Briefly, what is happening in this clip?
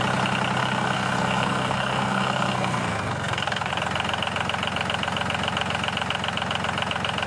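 Diesel tractor engine running steadily with a fast, even pulse.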